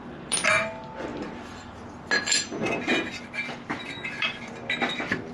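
Loose steel nuts and a pulley half from an alternator cooling fan clinking as they are handled and set down on a concrete floor. A few sharp, briefly ringing metal clinks come among quieter rattles.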